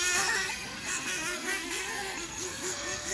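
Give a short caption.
Several nitro RC buggy engines racing at once, their high whines overlapping and rising and falling in pitch as the cars accelerate and brake around the track.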